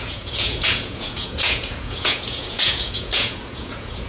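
Handling noise of a DSLR camera and tripod parts: a string of about ten irregular, sharp clicks and light knocks.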